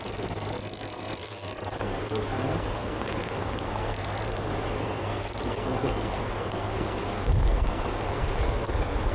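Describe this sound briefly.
KastKing Zephyr 1000 spinning reel being cranked while a fish is played on a bent rod, its gears giving a fast high-pitched whirr. The whirr comes in spells.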